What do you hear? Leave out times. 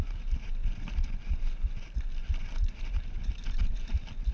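Cannondale Trail 7 mountain bike rolling slowly over a dirt and stony trail: a steady rattle of many small knocks and clicks from the bike and tyres over stones, over a constant low rumble.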